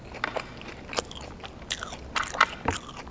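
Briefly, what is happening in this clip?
Close-miked eating of a fast-food cheeseburger and fries: chewing and biting with wet mouth sounds and soft crunches, many short clicks and smacks throughout.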